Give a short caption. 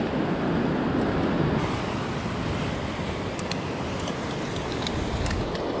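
Sea surf washing against the rocks, with wind on the microphone, as a steady rush.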